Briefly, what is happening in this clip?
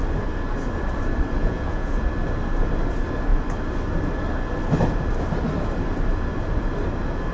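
JR Central 117 series electric train running at speed, heard from the cab: steady wheel-and-rail rumble and running noise. A few louder knocks come as the wheels cross rail joints and points.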